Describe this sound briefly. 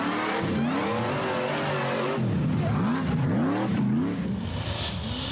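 Rock racing buggy engines revving hard in repeated bursts while climbing.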